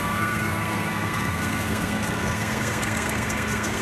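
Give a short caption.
International 1466 tractor's six-cylinder diesel running steadily under PTO load, driving a bag-filling machine, with a steady whine of conveyors and chains as a forage wagon unloads chopped haylage.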